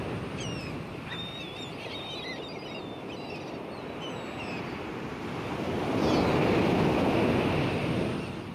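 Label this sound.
waves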